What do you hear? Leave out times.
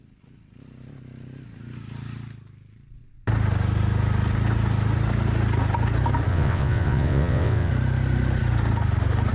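Triumph Bonneville parallel-twin motorcycle engine running as the bike is ridden along a dry, rough dirt track.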